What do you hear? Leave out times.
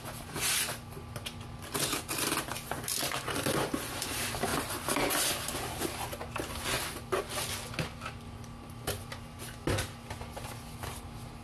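A cardboard shipping box being handled and cut open with a utility knife.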